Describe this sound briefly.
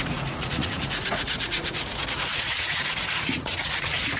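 A dense, steady crackle of rapid tiny clicks, with faint low tones underneath.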